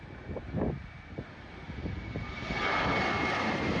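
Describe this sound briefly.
Boeing 737-700's CFM56 jet engines at takeoff thrust as the airliner climbs out overhead.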